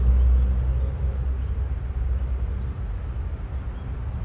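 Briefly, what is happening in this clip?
Room tone: a steady low hum that swells and fades slightly, with a thin, steady high-pitched whine over it.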